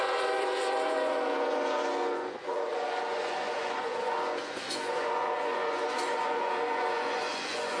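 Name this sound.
freight train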